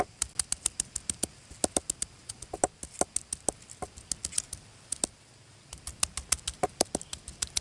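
A round hand stone pounding peeled garlic cloves on a wooden block: quick, sharp knocks about four a second, with a short pause a little past halfway.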